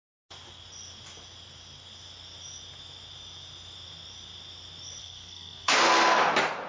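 Insects calling steadily, then one loud pistol shot about five and a half seconds in: a .45 ACP +P round fired from a Colt 1911, dying away over about a second. A few sharp clicks follow near the end.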